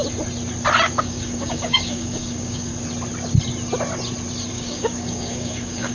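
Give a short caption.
A flock of chickens clucking while pecking at scattered feed.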